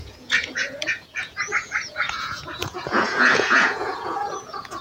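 A flock of ducks calling faintly, with scattered short quacks and a louder cluster of calls about three seconds in.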